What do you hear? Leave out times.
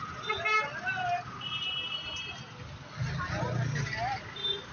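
Busy street traffic with short vehicle horn honks.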